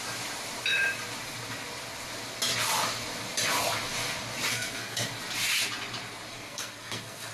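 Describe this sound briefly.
Boiled kidney beans being tipped from a metal pot into a kadhai of fried masala, a spoon scraping and knocking against the metal to push them out.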